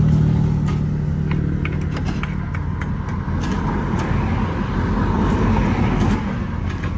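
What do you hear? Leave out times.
Utensils clinking and tapping against dishes in quick, irregular strikes.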